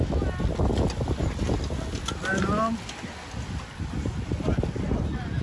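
Wind on the microphone and the whir of a bunch of racing bicycles passing close by, with spectators' voices; a voice calls out about halfway through.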